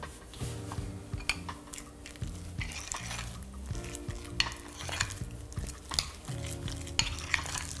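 Metal spoon stirring and scraping a thick, plaster-like edible lace paste in a small glass bowl, with irregular clinks of metal against glass as white gel colouring is worked into the mixture.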